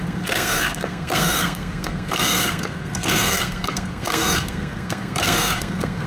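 Handheld power tool spinning out the front cover bolts of an 8L90 automatic transmission. It runs in short trigger pulls, about eight in a row, roughly one a second, each a brief whine that rises and falls in pitch.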